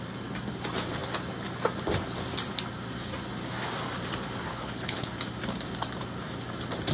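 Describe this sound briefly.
Rolled diamond painting canvas being unrolled and flattened by hand, its clear plastic cover sheet crackling and rustling in scattered small clicks, over a steady low hum.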